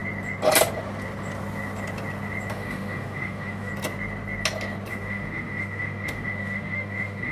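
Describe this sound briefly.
A few light metallic clicks as a Lishi LW4 lock pick is fitted and worked in a lock cylinder held in a vise.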